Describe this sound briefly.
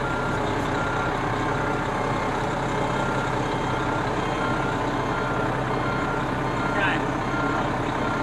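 Aerial ladder fire truck's engine running steadily while its backup alarm beeps at an even pace, a single repeated high tone, as the truck reverses slowly through a cone course.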